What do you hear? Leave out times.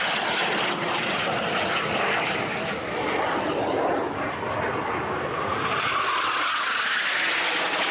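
Jet noise from a Northrop F-5E Tiger II's twin J85 turbojets as the fighter flies past, a loud continuous rushing roar.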